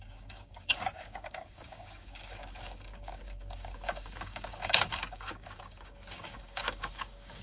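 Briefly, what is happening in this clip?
Scattered clicks, taps and rattles at irregular times as the factory VW radio's metal case is handled and the wiring plugs and cables are pulled from its back.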